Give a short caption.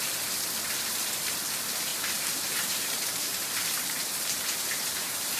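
Torrential tropical rain falling steadily: a dense, even hiss sprinkled with countless separate drop ticks.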